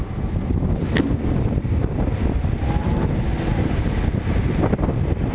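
Wind buffeting the microphone over the low rumble of a hooklift truck driving with a dumpster on its bed, with one sharp knock about a second in.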